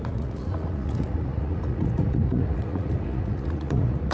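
Soft scraping and a few light taps of a silicone spatula against a stainless steel pot and plastic tubs, the sharpest tap about four seconds in, over a steady low hum.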